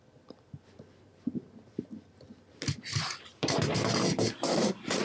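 A few faint ticks as a piercer is worked through a chipboard cover. Then, about three seconds in, a run of scraping and rattling lasting two to three seconds as the metal A5 six-ring binder mechanism is lifted and slid across the cover.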